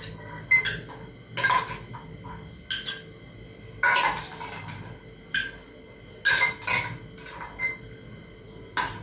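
A spoon clinking against a stainless steel bowl as chopped fruit is stirred: about ten irregular clinks, roughly one a second.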